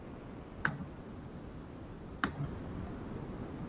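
Two short, sharp computer mouse clicks about a second and a half apart, picked up faintly by a microphone over quiet room hiss.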